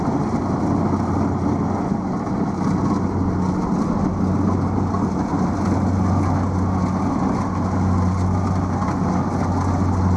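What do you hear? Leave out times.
Kubota DC-70 Plus rice combine harvester running steadily at work, its diesel engine humming under the rattle of the machinery.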